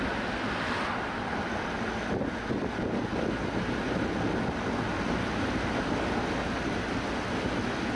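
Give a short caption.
Car driving along a road: steady road and wind noise, with a few brief swells in the rush.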